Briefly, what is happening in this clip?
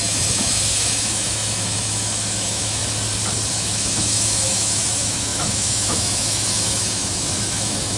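Bure Valley Railway No. 6 Blickling Hall, a 15-inch gauge steam locomotive, hissing steadily and loudly as steam blows out at its front end. The hiss starts suddenly.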